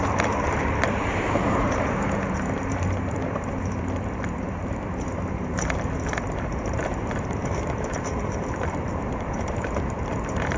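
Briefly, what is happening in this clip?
Steady road noise from passing city traffic.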